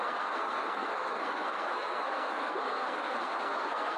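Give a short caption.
Fast-flowing river rushing over broken white water: a steady, even wash of running water.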